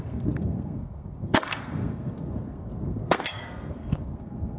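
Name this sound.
handgun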